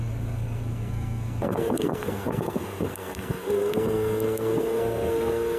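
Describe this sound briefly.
A vehicle engine idling with a steady low hum.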